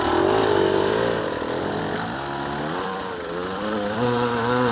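Dirt bike engines being ridden through the woods, the pitch rising and falling as the throttle is worked.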